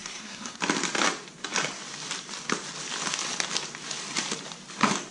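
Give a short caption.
Plastic packaging wrap being crinkled, crushed and pulled off by hand.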